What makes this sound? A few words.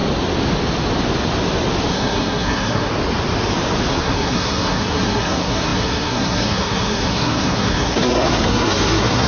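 wind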